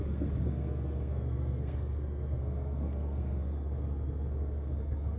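Steady low rumble of background noise, with a faint click about one and a half seconds in.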